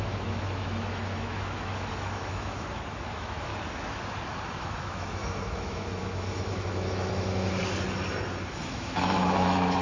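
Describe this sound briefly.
Heavy diesel trucks and cars passing on a busy road, engines running with a steady low hum over traffic noise.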